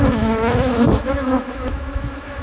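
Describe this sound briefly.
Honeybee colony buzzing steadily over an open hive.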